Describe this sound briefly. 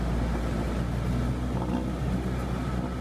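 Cessna 172's piston engine and propeller running steadily, a loud drone heard inside the cabin.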